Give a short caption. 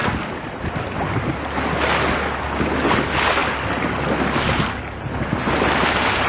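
Wind buffeting the microphone over water rushing and splashing past a moving boat.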